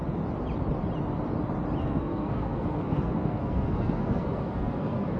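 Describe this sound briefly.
Steady low outdoor rumble with a faint hum, and scattered short high bird chirps.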